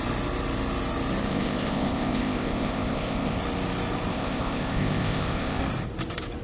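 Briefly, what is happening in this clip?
Industrial programmable pattern sewing machine stitching through denim held in its template clamp.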